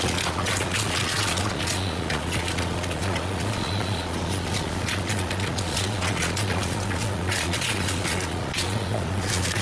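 Parchment paper rustling and crinkling as it is pulled and tucked between baguette dough loaves on a metal baking tray, in scattered soft rustles that grow busier near the end. A steady low hum runs underneath.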